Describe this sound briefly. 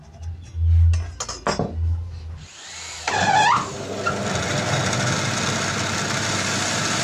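Band saw cutting a wooden strip: after a low hum and a couple of light knocks.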